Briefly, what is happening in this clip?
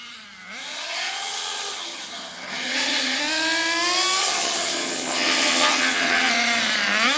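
HPI Trophy 3.5 nitro buggy's small two-stroke glow engine revving up and dropping off again and again as the buggy accelerates and slows through corners, its pitch rising and falling.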